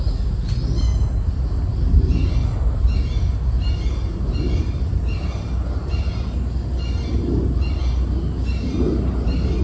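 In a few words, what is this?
bird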